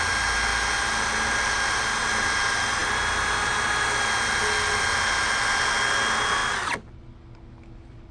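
Electric hand drill used as a makeshift lathe, running steadily with a constant whine while it spins a small gun screw that is being cleaned up against sandpaper; it cuts off abruptly near the end.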